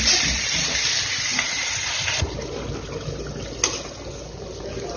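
Stuffed ridge gourds sizzling steadily in a lightly oiled pan. About two and a half seconds in the sizzle drops abruptly to a quieter bubbling of the gourds cooking in the water they have released, with a single clink of the slotted spatula against the pan a little later.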